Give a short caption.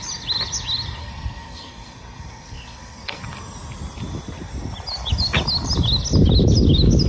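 Small songbirds chirping in two bouts of quick, short notes.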